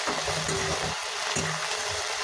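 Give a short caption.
Sliced onions sizzling and crackling in hot mustard oil in an aluminium kadai, stirred with a spatula.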